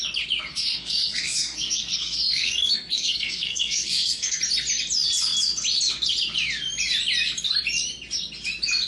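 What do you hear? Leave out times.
Caged goldfinches (Siberian, eumo and parva) and Raza Española canaries singing together: a dense, continuous mix of quick chirps, trills and gliding notes.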